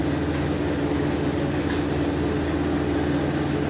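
Clay mixing machine running with a steady hum. A few light knocks sound over it, the sharpest near the end.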